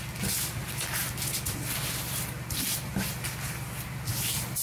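Crumpled rice paper, softened by kneading with lotion, rustling in short bursts as hands smooth it flat, over a low steady hum.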